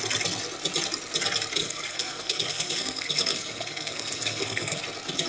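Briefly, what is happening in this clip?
Sewing machine running steadily, stitching a decorative stitch through quilt fabric with a rapid, even clicking of the needle.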